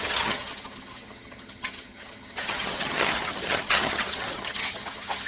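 A plastic tarp rustling and crinkling as it is pulled off an engine and bundled up. The rustle comes in two bouts: one at the start, and a longer one from about halfway to near the end.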